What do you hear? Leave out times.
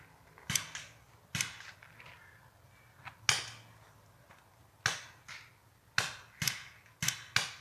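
Paintball markers firing.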